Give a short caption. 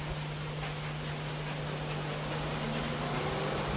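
Steam locomotive working hard under load, its exhaust beats coming in a fast, even rhythm.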